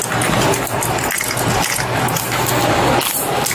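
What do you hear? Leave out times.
Steel chain handcuffs being unlocked with a key and taken off a wrist: repeated short metallic clicks and rattles over a steady low hum.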